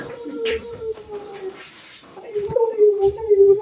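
A drawn-out, wavering whine, in two long stretches with a short break in the middle.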